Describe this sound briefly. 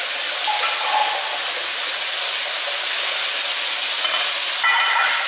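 Sliced cucumber, carrot and tomato sizzling steadily in a frying pan, stirred now and then with a few brief sounds of tossing.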